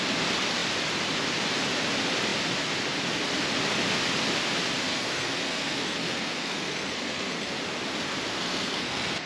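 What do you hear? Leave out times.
Steady, even rushing hiss of forest ambience on the trail.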